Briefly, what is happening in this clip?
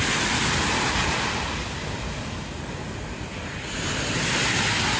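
Small waves breaking and washing up a sandy beach.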